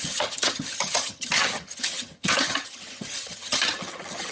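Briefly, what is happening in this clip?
Wooden sling-puck game in rapid play.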